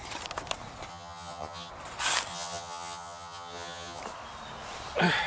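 Footsteps and rustling on grass as a person turns and moves a few steps, with faint clicks early on and one short, louder rustle about halfway through.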